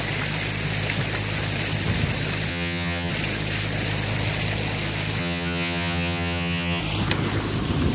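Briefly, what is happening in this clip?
Outboard motor of a small open boat running steadily under way, with water rushing along the hull and wind buffeting the microphone.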